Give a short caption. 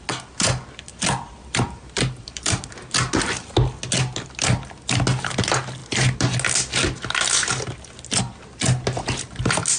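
Hands kneading and squeezing sticky slime, giving rapid wet clicks and crackling pops of trapped air.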